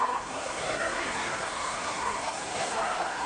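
Wind buffeting the microphone, with drawn-out voices calling in the background.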